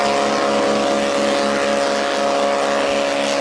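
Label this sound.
ship horn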